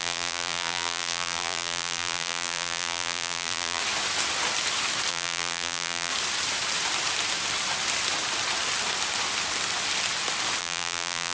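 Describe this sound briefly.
Steady rain falling on pine branches.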